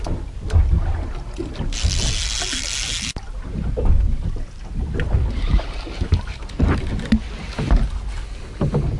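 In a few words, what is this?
fishing reel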